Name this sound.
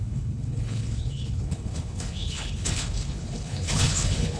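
bird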